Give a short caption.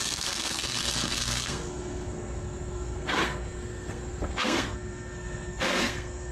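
Wire-feed welder arc crackling and hissing as steel gussets are welded onto a bracket.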